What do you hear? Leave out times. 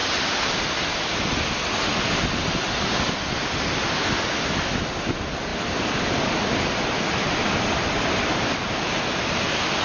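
Ocean surf breaking and washing through the wooden pilings of a fishing pier: a steady, continuous rush of waves, with wind buffeting the microphone.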